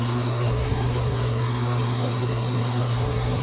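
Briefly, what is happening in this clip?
Harbor Freight horizontal metal-cutting bandsaw, driven by a 1/3 hp electric motor, sawing through half-inch black steel gas pipe. A steady motor hum runs under the even rasp of the blade cutting the steel.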